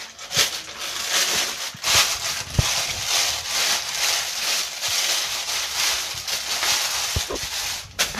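Thin plastic carrier bag crinkling and rustling as a kitten shifts inside it, with scattered sharp crackles. Near the end comes a short cry.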